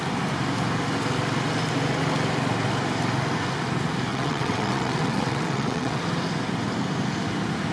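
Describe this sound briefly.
Motor vehicle traffic noise.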